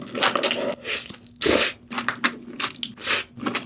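Close-miked eating: a mouthful of spicy sea snail noodles being chewed with wet, crunchy clicks and crunches. Two longer hissing rushes come a little before halfway and near the end.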